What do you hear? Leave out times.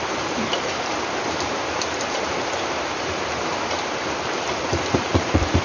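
Steady rain falling, an even hiss with many small scattered drop clicks.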